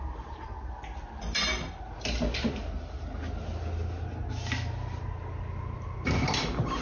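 Kitchenware clinking and knocking, like a mug and utensils being handled: one sharp clink about a second in, a few lighter knocks, then a short cluster of clatter near the end.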